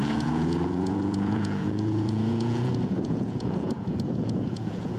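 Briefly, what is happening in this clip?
Subaru Impreza rally car's flat-four engine revving hard on a gravel stage.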